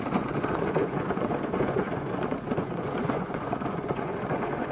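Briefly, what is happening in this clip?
Wheels of a small wooden dog cart rolling along an asphalt road, a steady rolling noise with many small ticks.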